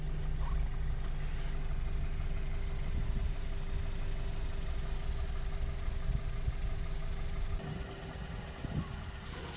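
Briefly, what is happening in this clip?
Portable 12-volt air compressor running with a steady mechanical hum.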